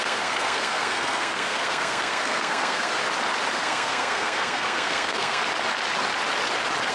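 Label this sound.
landslide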